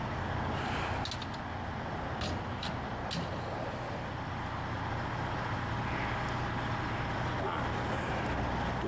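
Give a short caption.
Hydraulic liftgate pump of an enclosed car-hauler trailer whining steadily.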